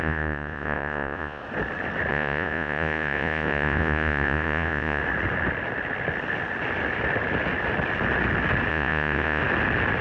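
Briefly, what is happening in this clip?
Strong storm wind buffeting the microphone: a loud, steady rush that rises and dips with the gusts, with a steady high tone running through it.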